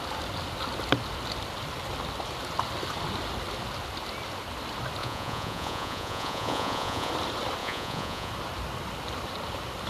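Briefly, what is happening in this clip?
Ocean surf washing steadily, its level swelling and easing slowly.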